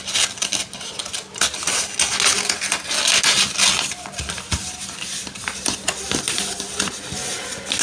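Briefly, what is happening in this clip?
A sheet of A4 printer paper rustling and crinkling as it is folded and creased by hand, in many short, faint crackles with a few sharper crisp snaps.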